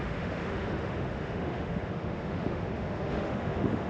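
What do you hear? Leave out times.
Ocean surf: a wave breaking and washing up the beach.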